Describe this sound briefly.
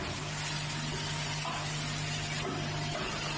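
Terminal crimping machine running with a steady hum and hiss.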